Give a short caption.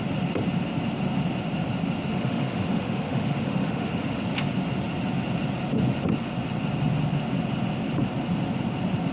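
Steady low rumble of a car with wind.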